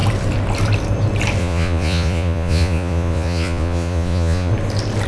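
Wooden hand churner (madhani) twirled back and forth between the palms in a bowl of milk, its blades whisking and splashing the liquid in quick, irregular strokes, over a steady low hum.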